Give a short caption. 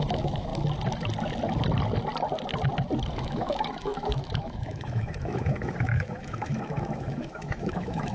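Scuba diver breathing through a regulator underwater.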